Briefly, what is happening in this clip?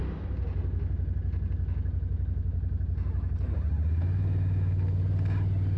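Can-Am ATV engine running as the quad rolls along a dirt trail at low speed.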